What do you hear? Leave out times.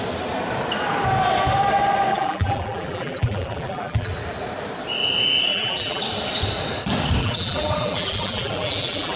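Volleyball bouncing on a wooden sports-hall floor.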